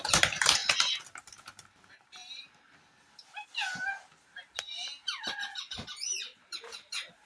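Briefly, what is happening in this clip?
Rose-ringed parakeet making a run of short squeaky calls that glide up and down in pitch.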